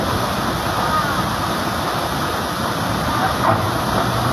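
Steady rush of river water pouring over a log weir, with a Komatsu excavator's diesel engine running underneath as it wades through the river.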